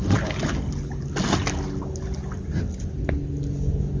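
A boat motor runs steadily, with a few splashes from a big blue catfish thrashing at the surface beside the boat.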